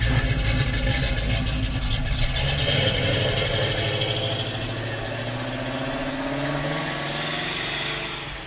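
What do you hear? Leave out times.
The GM 350 cubic-inch V8 crate engine of a 1973 Chevrolet Camaro Z28, fed by a Holley four-barrel carburetor, running with its exhaust rumble.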